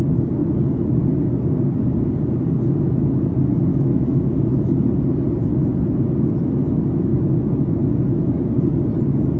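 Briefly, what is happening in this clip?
Steady, low rumble of a Boeing 737's jet engines and airflow heard inside the passenger cabin in flight.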